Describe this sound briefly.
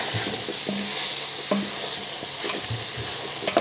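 Chunks of mutton frying in a steel pot, sizzling steadily while being stirred and turned with a wooden spoon. Frequent short knocks of the spoon against the pot run through the sizzle.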